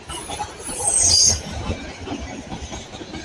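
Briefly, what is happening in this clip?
Freight train tank cars rolling past at speed.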